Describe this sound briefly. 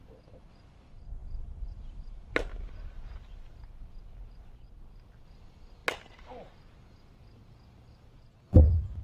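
Softball bat hitting softballs in batting practice.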